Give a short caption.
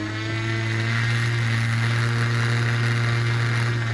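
Electric motor and propeller of a Polaris 180 RC seaplane, heard from its onboard camera. It runs at low throttle on the water, steps up a little.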